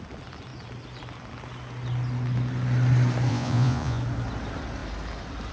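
A motor vehicle passing on a wet street: a steady low engine hum with tyre hiss that swells about one and a half seconds in, is loudest in the middle, and fades near the end.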